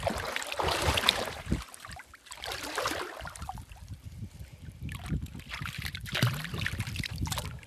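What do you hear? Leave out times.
Water splashing and streaming as an anchor chain is hauled up hand over hand out of the river, in several surges.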